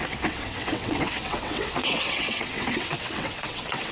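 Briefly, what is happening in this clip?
Scotts AccuGreen 3000 drop spreader pushed across grass: a steady run of light, irregular clicks and rattling as it rolls and drops fertilizer granules.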